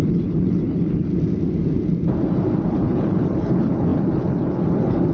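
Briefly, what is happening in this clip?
Cabin noise inside a Southwest Airlines Boeing 737 in flight: the jet engines and the airflow past the fuselage make a steady, low noise with no break.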